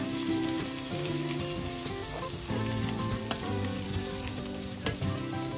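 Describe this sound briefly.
Butter, scallion and garlic sizzling in a skillet.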